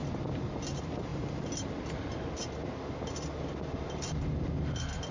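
Steady low hum of a car cabin on the move. Over it come short, sharp ticks every half second or so, typical of windblown sand and grit striking the windshield in a sandstorm.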